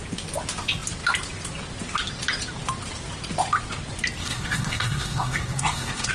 Recording from deep within a large shelter cave in Don Robinson State Park. St. Louis entrepreneur Don Robinson, creator of Jyro Cola and Off stain remover, bequeathed his land in what was once remote Jeffco to the Missouri state park system. His bachelor hillbilly hideaway contained a cement pond where he would entertain weekend guests surrounded by stone arches rescued from the former Gaslight Square entertainment district of St. Louis. In an underground bunker with views into the swimming pool, he produced his soft drink and stain remover. The bunker, pool and arches have been replaced by a scenic overlook. His 100 year old stone house still stands, though I suspect it will likely succumb to becoming a rental facility, hosting weddings, with the beautiful LaBarque Hills serving as the photogenic background to the festivities. A nausea-inducing roller coaster of a ride will get you and your passengers to the park in Byrnesville.
Missouri, United States, 15 May, ~15:00